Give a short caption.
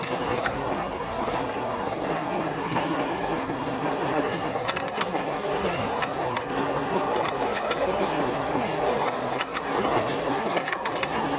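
Passenger train coaches in motion, heard from on board: a steady rumble of wheels on rail with sharp clicks now and then.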